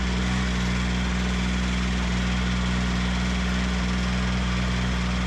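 Cub Cadet 1512 garden tractor's engine running steadily as the tractor drives along, its pitch even throughout.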